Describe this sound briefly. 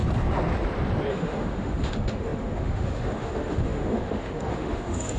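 Wind gusting over the microphone as an irregular low rumble, with the wash of open sea water beneath it.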